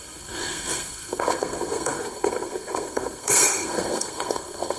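Small clicks and taps of hands working on a plastic RC crawler in its cardboard tray, with one sharp snap about three and a half seconds in: side cutters snipping a zip tie that holds the truck to the tray.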